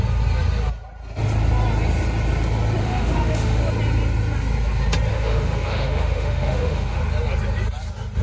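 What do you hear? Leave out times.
Motorboat under way: a steady low rumble of the motor with wind on the microphone and voices in the background.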